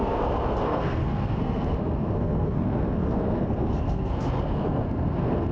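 Wind rushing over the microphone of a camera carried by a horseback rider, a steady low rumble.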